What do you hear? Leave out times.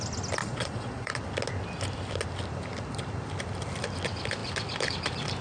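North American porcupine chewing fruit and vegetables, crunching in sharp, irregular bites.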